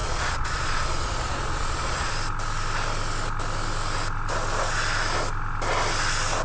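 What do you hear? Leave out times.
Gravity-feed airbrush spraying paint in short passes.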